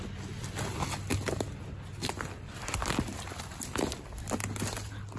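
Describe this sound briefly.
Footsteps of people walking through forest undergrowth, irregular crunches and snaps of twigs, needles and dry ground underfoot.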